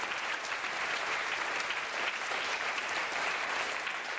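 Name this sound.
applause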